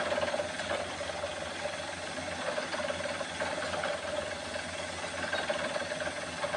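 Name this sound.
drilling rig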